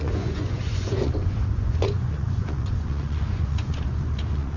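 A steady low engine drone runs throughout, with a few light knocks about two, four and four and a half seconds in.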